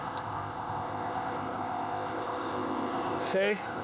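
Steady road traffic noise from a nearby road, with a low steady hum underneath.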